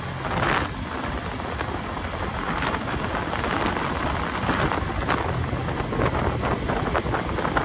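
Motorcycle engine running at a steady cruise of about 80 km/h, heard under heavy wind noise on the microphone.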